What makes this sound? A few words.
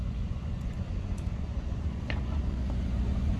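car engine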